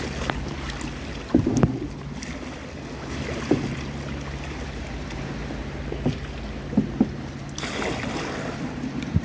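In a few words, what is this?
kayak paddle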